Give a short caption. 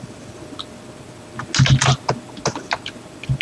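Computer keyboard keys pressed in short irregular clusters of clicks, with quiet gaps between.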